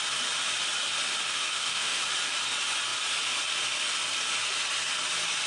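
Steady, even hiss with a faint low hum beneath it, unchanging throughout.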